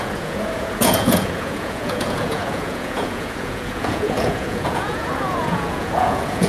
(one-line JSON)
{"title": "Ronda, Prowincja Malaga, Hiszpania - Setting up", "date": "2014-10-18 11:55:00", "description": "Cafe setting up it's tables, fountain, German tourists and stray dogs. Recorded with Zoom H2n.", "latitude": "36.74", "longitude": "-5.17", "altitude": "727", "timezone": "Europe/Madrid"}